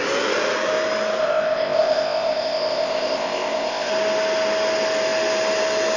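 Shark Rotator Powered Lift-Away vacuum switched on and running with its TruePet mini motorized brush on a fabric cushion. The motor's whine rises as it spins up and then holds one steady pitch over a rushing of air. At the very end it starts to fall in pitch as the vacuum is switched off and winds down.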